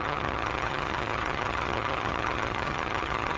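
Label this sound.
engine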